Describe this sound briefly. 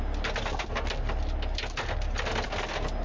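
Steel recovery chain being handled and rigged.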